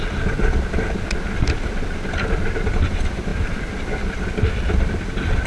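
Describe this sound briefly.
Iceboard gliding over lake ice under sail: a steady rumble and hiss from the runners on the ice.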